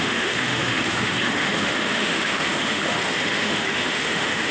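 Chicken pakoda fritters deep-frying in a wide wok of hot oil: a steady, dense sizzle and crackle of bubbling oil.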